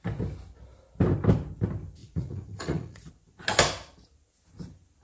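Metal clunks and knocks as a BMW limited-slip differential is set into a bench vise by its drive flange and the vise is tightened: about six separate knocks, the sharpest a clank a little under four seconds in.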